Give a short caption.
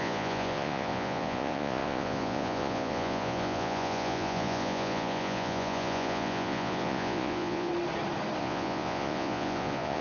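Several go-karts running laps of an indoor track, their engines a steady loud drone in a large hall, with wavering engine notes as they accelerate and brake.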